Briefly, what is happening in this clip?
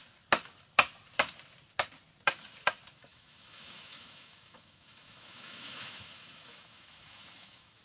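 A blade chopping into bamboo.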